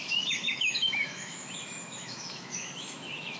Romsée, Belgium - WLD-2020-Fond du Loup
13 minutes from 5:15 (UTC+2) of dawn chorus. The Fond du Loup is a wooded area on a small stream tributary of the Vesdre river in Chaudfontaine, Belgium. Recorded on a Sony PCM-A10 with a pair of LOM Usi microphones (Primo LM-172).
Road and railroad traffic in the background. Noise of cargo aircrafts taking off Liège (LGG) at 8.3 NM left out.
18 July 2020, 05:15